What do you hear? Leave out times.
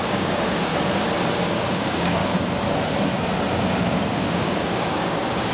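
Industrial woodworking sanding machine running, a loud, even machine noise with a steady low hum.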